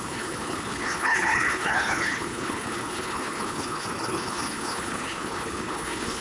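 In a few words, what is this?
rooster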